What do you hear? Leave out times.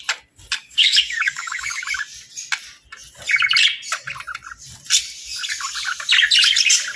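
A flock of budgerigars chattering and chirping.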